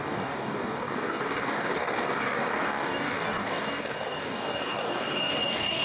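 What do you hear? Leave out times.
A helicopter flying.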